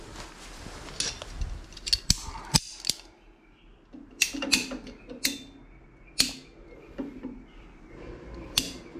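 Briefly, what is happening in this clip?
PVC drain pipe being cut out by hand.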